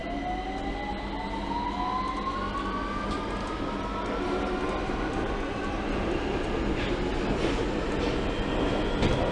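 Victoria line 2009 Stock tube train accelerating away from a station: the traction motors give a whine that rises in pitch and then levels off, over a rumble that grows louder as the train gathers speed, with a few clicks from the track near the end.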